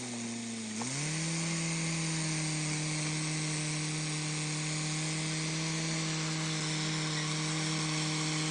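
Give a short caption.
Caterpillar D5 bulldozer's diesel engine running at high revs.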